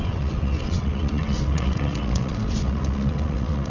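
Pen writing on paper: short, irregular scratchy strokes as figures are written out, over a low steady hum.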